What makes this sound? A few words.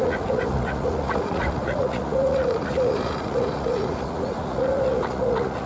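duck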